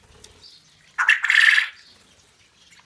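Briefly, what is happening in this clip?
Budgerigars chirping and twittering around a water dish, with loud short bursts of wing-fluttering and splashing as birds bathe.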